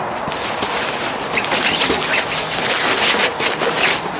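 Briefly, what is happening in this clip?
Rustling and crinkling of a Dutch army hooped bivi bag's fabric as an inflated Forclaz air mat is pushed inside and smoothed flat by hand.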